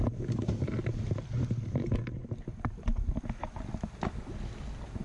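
Camera handling noise: a low rumble with scattered knocks and clicks as the camera is moved.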